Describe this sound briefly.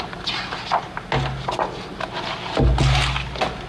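Hardcover picture book being handled and closed on a countertop: rustles and small clicks of the pages and cover.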